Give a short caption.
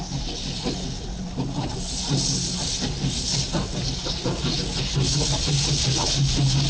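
North Shore Scenic Railroad steam locomotive No. 332 approaching under steam, a steady hiss of escaping steam that grows louder.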